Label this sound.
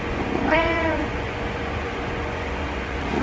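cat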